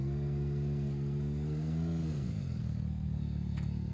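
Can-Am Maverick X3 side-by-side's three-cylinder engine held at steady revs as it works through deep mud, the revs falling off about halfway through and starting to rise again near the end.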